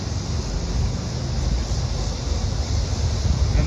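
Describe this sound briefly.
Wind buffeting the microphone outdoors: a steady, uneven low rumble with a faint hiss above it.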